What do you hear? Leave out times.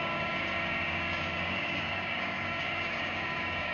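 Pezzolato S9000 hammer shredder running steadily while shredding green waste into compost: a constant machine hum with several held tones.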